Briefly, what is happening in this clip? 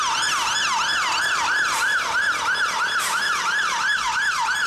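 London Fire Brigade fire engine sirens responding.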